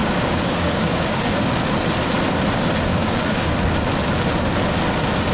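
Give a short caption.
Rain falling steadily on a car roof, an even wash of noise with no single drops or gusts standing out.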